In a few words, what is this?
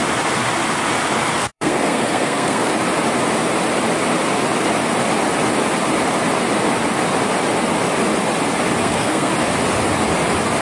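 rain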